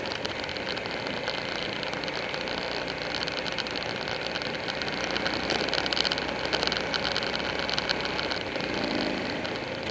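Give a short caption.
Motorcycle riding along at a steady pace.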